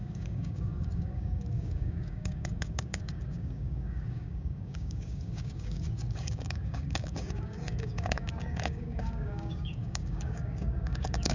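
Plastic and paper lollipop wrappers being handled and opened by hand: scattered crinkles and sharp clicks, loudest near the end as a wrapper is peeled off, over a steady low hum.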